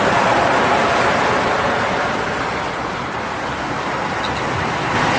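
Ocean waves washing in, a steady rushing noise.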